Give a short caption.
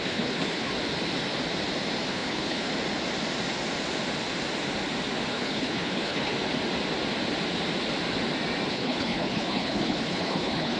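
Ocean surf breaking on a sandy beach, a steady wash of noise.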